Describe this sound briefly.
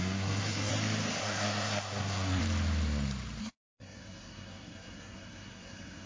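Subaru flat-four engine pulling a car along a dirt forest road, its pitch rising and falling.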